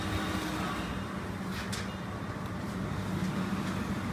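Steady low rumble and hum of background noise, with a faint click about two seconds in.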